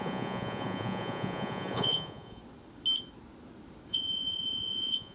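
Microwave oven running with a steady low hum that cuts off about one and a half seconds in as the oven stops. Three high keypad beeps follow: two short ones about a second apart, then one long beep of about a second.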